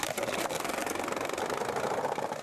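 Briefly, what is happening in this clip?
Skateboard wheels rolling over pavement and paving stones, broken several times by sharp clacks of the board popping and landing.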